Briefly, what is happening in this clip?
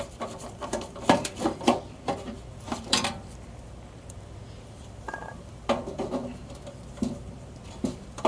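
Irregular metallic clicks and knocks from a galvanized sheet-metal blower housing being handled while the screws holding its top channel are taken out.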